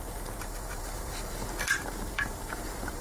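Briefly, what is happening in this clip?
Soldering work on a car engine-control-unit circuit board: a few light clicks and taps of the tools.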